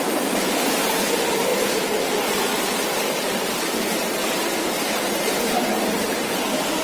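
Steady wash of splashing water echoing in an indoor swimming pool hall, with water being poured over a head at the poolside.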